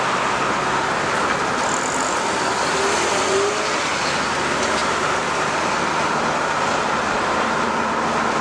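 Steady road and engine noise of a moving car, with other traffic passing close alongside, a bus among it about three and a half seconds in.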